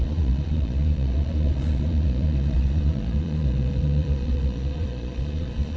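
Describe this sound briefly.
Interior sound of a first-generation Hong Kong light rail vehicle under way: a steady low rumble of the car on the track with a steady motor tone.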